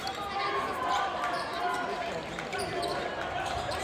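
Basketball game sounds in a gym: the ball bouncing on the hardwood floor amid overlapping crowd voices and shouting.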